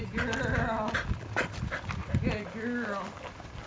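Indistinct voices of people talking at a distance, in short phrases with a few sharp taps between them.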